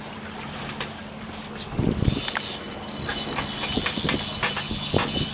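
Fishing reel's drag whining steadily from about two and a half seconds in as a hooked striped bass pulls line off against it. Under it runs the low steady hum of the boat's outboard motors, with a few knocks and a thump about one and a half seconds in.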